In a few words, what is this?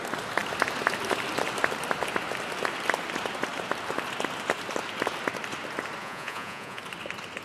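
applause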